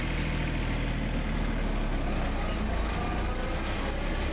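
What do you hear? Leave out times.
A machine running steadily with a low hum and mechanical rattle, the drive of a miniature wheat thresher powered by a toy tractor.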